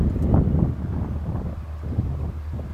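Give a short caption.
Wind buffeting the microphone.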